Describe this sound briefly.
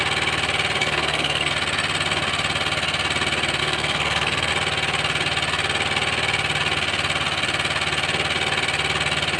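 Engine idling, an even drone that holds steady without changing pitch or level.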